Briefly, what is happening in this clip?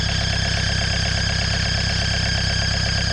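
1987 VW Jetta MK2 1.6-litre turbo diesel idling steadily with an even, fast rhythm, running again after its injection pump head O-ring reseal restored the fuel prime. A steady high-pitched tone sits over it.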